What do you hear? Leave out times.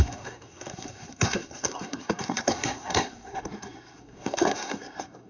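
Plastic multi-disc DVD case being opened and its hinged disc trays handled: a string of sharp plastic clicks and snaps.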